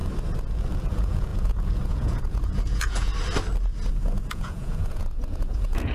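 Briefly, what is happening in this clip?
Dashcam audio of driving on a highway. Heavy, low road and engine rumble inside a truck cab.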